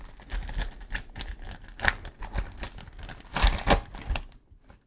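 Foil trading-card pack being torn open by gloved hands: faint crackling, crinkling and tearing of the wrapper, louder about two seconds in and again around four seconds in.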